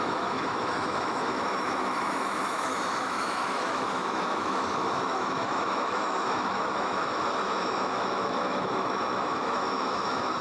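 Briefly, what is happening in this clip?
Aircraft engines running loudly and steadily: a broad rush with a high-pitched whine over it.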